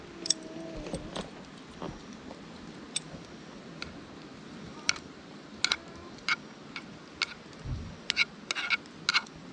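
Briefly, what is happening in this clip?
Chopsticks clinking and scraping against a metal frying pan while rice is stir-fried over a wood fire.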